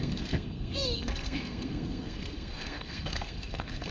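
BMX tyres rolling over a packed-dirt track, with wind rushing and buffeting on the microphone at riding speed. A short vocal cry comes about a second in.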